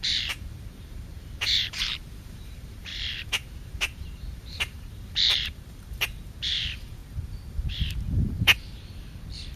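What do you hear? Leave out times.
Birds calling.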